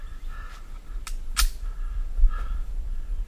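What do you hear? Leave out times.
Glock pistol in .40 firing.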